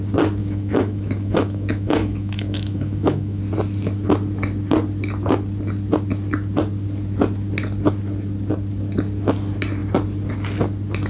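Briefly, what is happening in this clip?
A lump of natural chalk being bitten and chewed.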